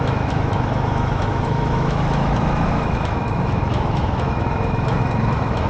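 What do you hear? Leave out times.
Royal Enfield single-cylinder motorcycle engine running steadily while riding on the road, with wind noise on the microphone.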